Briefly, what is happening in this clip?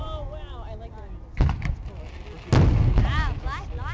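Aerial fireworks shells bursting overhead.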